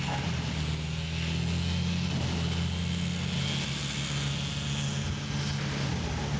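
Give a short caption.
Chainsaw running steadily under load as it cuts through a large felled tree trunk.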